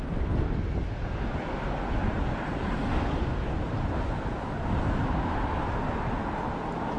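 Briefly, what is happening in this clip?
Steady wind rush over the microphone of a camera on a moving bicycle, mixed with tyre and road noise from a wet city street and passing traffic.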